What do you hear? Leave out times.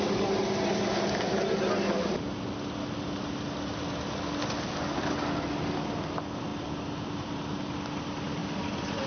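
Engines of old military vehicles, a truck, a Land Rover and a WWII jeep, driving past one after another on a dirt track.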